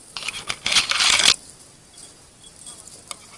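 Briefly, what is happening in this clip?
Dry twigs and branches of dense scrub crackling and snapping as something forces through them.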